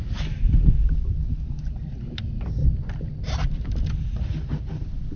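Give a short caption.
Lake water lapping and sloshing against a fishing boat's hull, with a couple of brief louder hissing spells.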